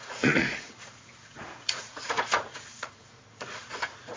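Rustling and a few soft clicks of a picture book being handled and opened on a lap, with a short voice sound about half a second in.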